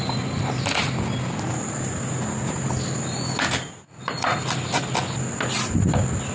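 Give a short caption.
Chef's knife chopping garlic cloves on a wooden cutting board.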